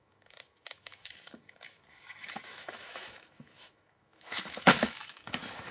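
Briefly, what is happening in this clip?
Plastic shrink-wrap on instant yakisoba cup packages crinkling as the packages are handled, in three spells of rustling.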